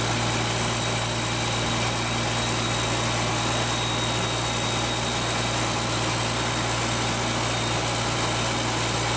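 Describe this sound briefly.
Ford TW25 tractor's six-cylinder turbo diesel idling steadily with the exhaust removed, so it runs straight out of the turbocharger, with a steady high whistle over the engine note. The turbo is worn and due for reconditioning.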